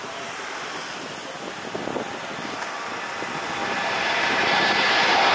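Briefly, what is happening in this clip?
Twin-engine widebody jet airliner climbing out just after take-off under take-off thrust.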